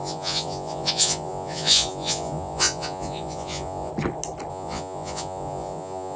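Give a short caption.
Irregular sharp clicks and crackles of small plastic capsule containers full of slime being handled, opened and squeezed to push the slime out, over a faint steady hum.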